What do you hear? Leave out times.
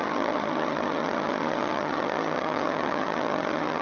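ScotRail Class 170 Turbostar diesel multiple unit idling at the platform, its underfloor diesel engines running steadily with a constant hum.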